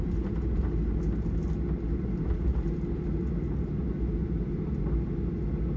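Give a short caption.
Steady low rumble inside the cabin of a Boeing 737-800 airliner, from the engines and the aircraft in motion. It holds an even level, with no rise or fall in pitch.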